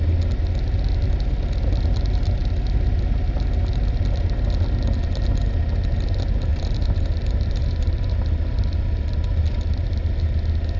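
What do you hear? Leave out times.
Yamaha Super Ténéré's parallel-twin engine running steadily at low speed on a descent, with tyres on a rough gravel track giving a constant patter of small knocks and rattles over a hiss of road and wind noise.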